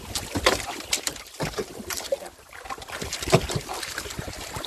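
Irregular knocks and rustling as a net-covered fish trap is handled against the side of a boat, with one sharper knock a little past halfway.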